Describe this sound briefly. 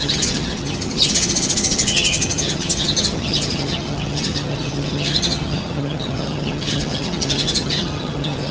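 Small birds chirping over and over in short high calls, over a steady low hum of background noise.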